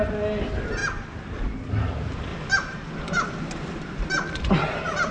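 Black-legged kittiwakes calling at their cliff colony: short calls, one every second or so, crowding into several overlapping calls near the end.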